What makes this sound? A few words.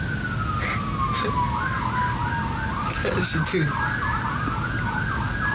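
siren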